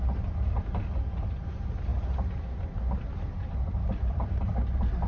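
Steady low rumble of a Heathrow Terminal 5 ULTra pod, a small battery-electric, rubber-tyred driverless transit car, running along its guideway, heard from inside the cabin, with a few faint clicks and knocks.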